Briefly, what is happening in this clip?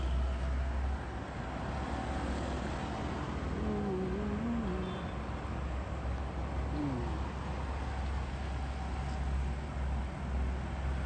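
Road traffic dominated by heavy diesel trucks: a steady low engine rumble with tyre noise as container and box trucks pass.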